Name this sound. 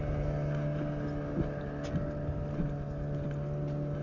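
boat engine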